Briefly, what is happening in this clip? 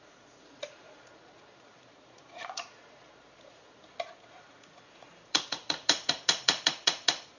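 Condensed soup being emptied from a tin can into a slow cooker's crock: scattered light clinks and soft plops.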